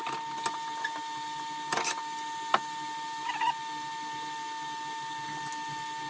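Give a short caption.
Scattered small clicks and taps of hands handling and fitting parts inside an opened welding inverter's metal case.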